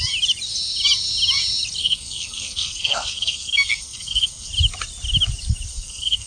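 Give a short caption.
Insects chirping outdoors: a steady, rhythmic pulsing chirp over a continuous high-pitched whine.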